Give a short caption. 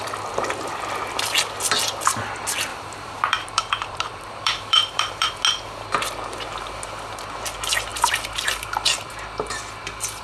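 A small metal spoon clinking and scraping against a glass jar and the rim of a stainless steel saucepan as a thick paste is scooped out and dropped into the sauce.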